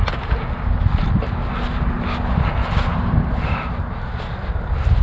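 Footsteps on dry, mowed grass, irregular soft thuds and rustling, with a faint steady hum underneath.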